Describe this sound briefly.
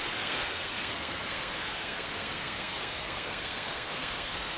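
Loud, steady static hiss that drowns out everything else, with no distinct sounds standing out from it.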